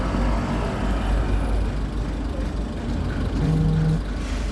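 Steady low rumble of road traffic, with two short low buzzes about four seconds apart, each lasting about half a second. The sound cuts off suddenly near the end.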